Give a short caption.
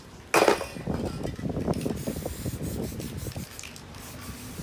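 Aerosol spray-paint cans hissing in several short bursts, with metal cans clinking and rattling between sprays.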